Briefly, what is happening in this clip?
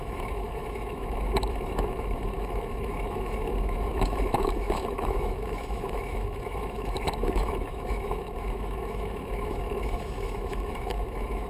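Wind rushing over the microphone of a camera riding along a dirt forest track, with tyres rolling over the trail.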